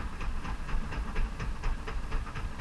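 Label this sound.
fishing reel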